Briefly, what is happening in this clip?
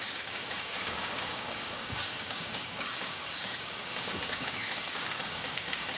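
Factory floor noise: a steady hiss of a hose-fed compressed-air hand tool over a clatter of machinery, with many sharp clicks throughout.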